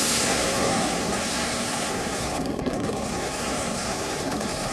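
Loud, steady roar of the Supertech twin towers' explosive demolition: the rushing rumble of the towers collapsing and the dust cloud rolling out, easing off slightly over the first couple of seconds.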